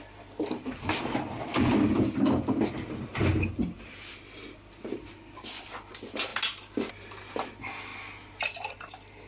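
Milk being poured from a carton into the steel mixing bowl of a Thermomix, heard as splashes and glugs mixed with knocks and crinkles of the carton being handled, loudest about two to four seconds in.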